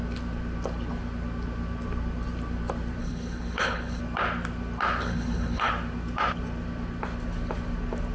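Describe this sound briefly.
Kitchen knife chopping through soft tofu and knocking on the cutting board.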